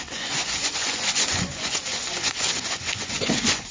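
A paper towel and a wax-covered plastic packet rustling and crinkling as they are handled, with many small irregular crackles.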